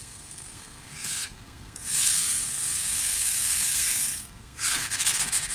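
Chalk-tinted salt poured off a folded sheet of paper into a glass jar: a brief hiss, then a steady hiss of about two seconds, and a quick crackly patter near the end.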